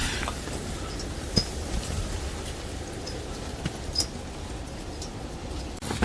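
Wind buffeting a canvas tent from inside: a steady low rumble with scattered rustles and taps of the fabric, then a few sharp knocks near the end.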